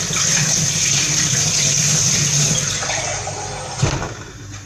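Water pouring for about three seconds, then trailing off, as a little water is added for the sauce. A single knock follows about four seconds in.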